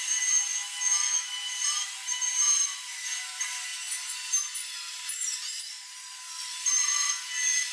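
Woodworking machine's spindle cutter routing notches for finger (box) joints into the end of a solid wood board, a steady grinding cut with shavings flying. It is heard thin, with the low end cut away.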